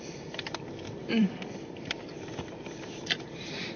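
A woman chewing a bite of soft cookie with a few faint mouth clicks, and a short falling 'mm' of approval about a second in, over the steady low background noise of a car cabin.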